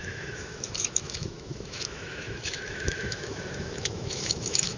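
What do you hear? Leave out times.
Small metal finds (bottle caps and scraps of copper and aluminium) clicking and scraping against one another as they are picked through in a gloved hand: a run of irregular light clicks.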